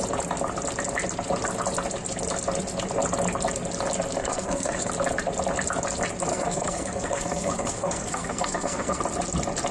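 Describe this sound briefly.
Potato stew simmering in a steel pot on the stove, its broth bubbling steadily with a crackle of small pops.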